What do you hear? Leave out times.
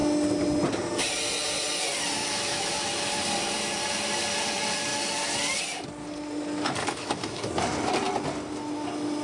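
TMS 45 firewood processor at work.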